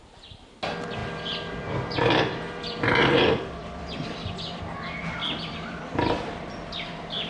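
Piggery ambience starting about half a second in: pigs grunting and squealing now and then, the loudest call a little over two and a half seconds in, with small birds chirping and a faint steady hum.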